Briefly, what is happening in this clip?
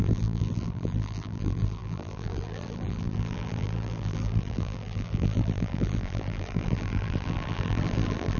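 Steady low rumble, with a brush rubbing and scraping along the inside wall of a steel ring mould as it is coated with black oil.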